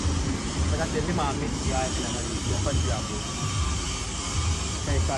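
Scattered voices over a steady outdoor rumble and hiss.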